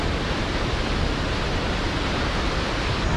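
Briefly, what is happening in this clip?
Large waterfall pouring down a rocky gorge: a loud, steady rush of falling water.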